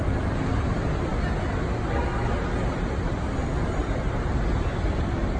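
City street ambience: a steady wash of traffic noise, heaviest in the low rumble.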